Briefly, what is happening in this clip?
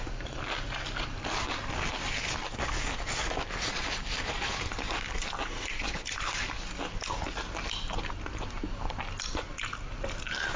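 Close-miked biting and chewing of raw shrimp, with many small crackles and clicks as prawn shells are pulled apart by hand.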